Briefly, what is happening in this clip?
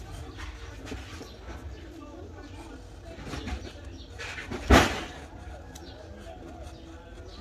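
Pen-style craft knife scoring and cutting thin paper in short scratchy strokes, with scattered sharp clicks.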